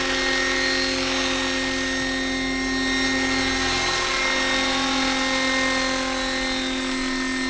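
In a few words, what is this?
RC helicopter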